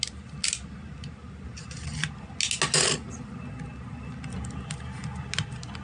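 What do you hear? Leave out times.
Hands handling a plastic-sealed album: scattered sharp taps and clicks of the album and its plastic cover against the table.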